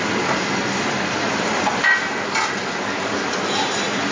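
Steady rushing noise from a commercial kitchen's gas range. About two seconds in comes one sharp metal clank with a brief ring, followed by a lighter knock, from pans or utensils on the range.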